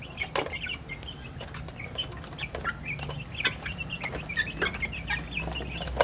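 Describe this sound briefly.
A flock of young chickens cheeping continually in short high calls while they eat, with many sharp little taps, the sound of beaks pecking at the feed dish and wooden floor.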